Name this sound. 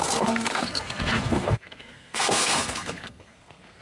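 car tyre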